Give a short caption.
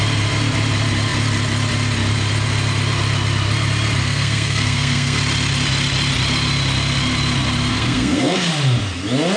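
BMW K1300S inline-four engine idling steadily through a GPR aftermarket silencer.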